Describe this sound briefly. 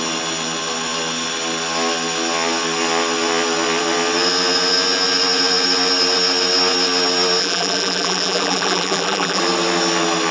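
Tricopter's three electric motors and propellers whining steadily in flight, heard close up from the camera on the aircraft.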